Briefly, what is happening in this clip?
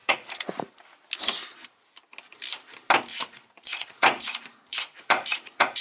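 Socket ratchet clicking in short, uneven runs as a lock nut is tightened on a transmission shifter linkage bolt, with light clinks of wrench and socket on metal. The clicks come thick and fast.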